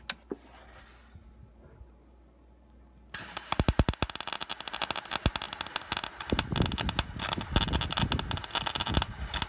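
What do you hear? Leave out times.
MIG welder arc crackling as it welds thin body steel, in two runs.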